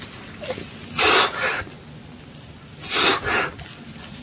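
A man breathing hard through press-ups under a heavy sandbag: two forceful breaths about two seconds apart, one per rep, each followed by a shorter, softer breath.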